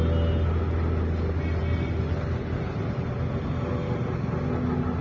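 Auto-rickshaw running along a city road: a steady low engine and road drone heard from inside the open three-wheeler, with traffic around it.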